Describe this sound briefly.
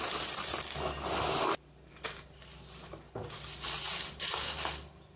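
Dry granola-cluster cereal and its plastic container handled close to the microphone: irregular bursts of crinkling and rattling.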